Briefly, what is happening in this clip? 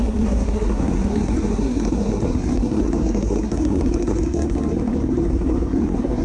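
Kawasaki Ninja H2's supercharged inline-four engine running loudly at a steady pitch.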